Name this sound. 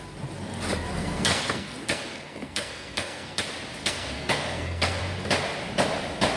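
packing work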